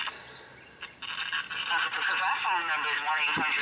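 A call-centre agent's voice coming through a phone's speaker, thin and narrow-band, starting about a second in after a brief near-silent pause.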